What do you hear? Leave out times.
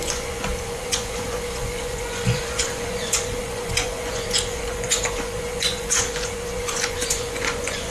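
Eating by hand: fingers mixing rice and dal on a steel plate, and chewing, heard as scattered small clicks and ticks.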